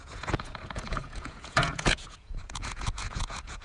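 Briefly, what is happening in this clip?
Irregular crackling, scraping rush of noise from a 5-inch FPV racing quadcopter in flight, with no steady motor tone standing out.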